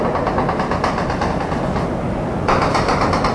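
Chalk on a chalkboard drawing a dashed circle: a quick run of short scratchy taps, louder for a stretch about two-thirds of the way through.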